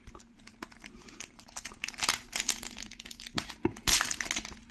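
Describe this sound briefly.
Shiny foil booster pack wrapper for trading cards crinkling and tearing as it is ripped open by hand.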